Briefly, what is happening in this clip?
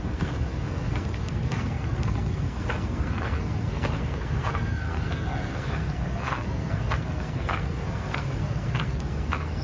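Quick footsteps crunching on a gravel path: a long run of irregular steps over a steady low rumble.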